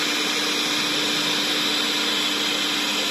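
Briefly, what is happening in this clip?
CNC router spindle running at speed with its bit cutting through 18 mm particle board: a steady high whine over the rasping noise of the cut.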